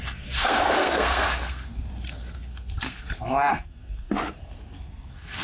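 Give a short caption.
Knocks on a small boat's hull.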